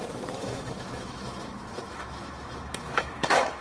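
Skateboard wheels rolling over paving with a steady rumble, then a few sharp clacks of the board striking the ground about three seconds in, the loudest about half a second after the first.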